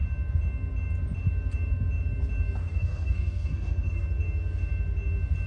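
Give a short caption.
Approaching freight train hauled by a diesel locomotive: a low rumble that grows steadily louder.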